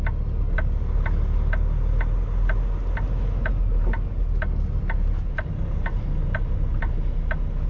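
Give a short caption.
Semi truck's diesel engine running low and steady inside the cab.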